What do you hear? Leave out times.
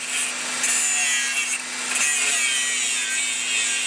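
Handheld angle grinder grinding the weld seam on a 4-inch carbon steel pipe.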